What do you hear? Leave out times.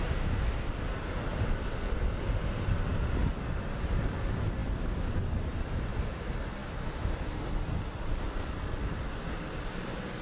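Steady road-traffic noise heard from a vehicle on a city avenue.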